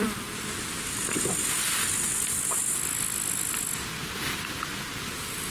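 High-pitched chirring of grassland insects, a steady buzz that breaks off for a couple of seconds past the middle and starts again near the end. Under it come a few faint clicks and gulps from drinking out of a plastic bottle.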